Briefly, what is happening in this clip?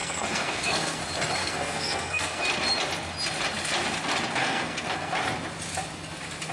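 Excavators demolishing a concrete building: diesel engines running steadily under repeated crunching and clattering of broken concrete and rubble.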